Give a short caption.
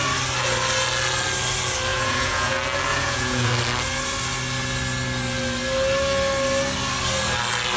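JR Forza 450 radio-controlled helicopter flying overhead.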